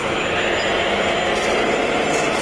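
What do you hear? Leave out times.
Radio-controlled truck's sound unit playing a simulated diesel engine running steadily as the model drives forward, over a constant din.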